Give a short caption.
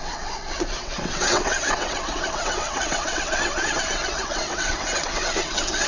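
1/14-scale JY66 RC Jeep crawler driving over dirt and gravel: its 260 brushed motor and drivetrain whine, the pitch wavering up and down with the throttle, over tire crunch on stones and pine needles.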